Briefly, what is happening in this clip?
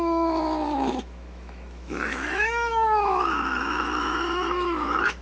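Domestic cat caterwauling: three long, drawn-out yowls that waver up and down in pitch.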